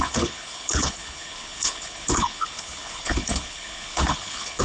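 Computer keyboard keys tapped one at a time at a slow, uneven pace, about ten faint keystrokes as a word is typed.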